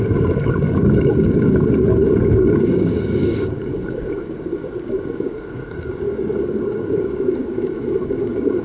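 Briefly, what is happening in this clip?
Scuba regulator exhaust bubbles heard underwater.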